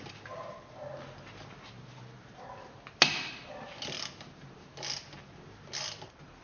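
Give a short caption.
Socket wrench with a 7 mm socket undoing the rear brake drum's bolts on a VAZ 2110: irregular ratchet clicks and metal clinks.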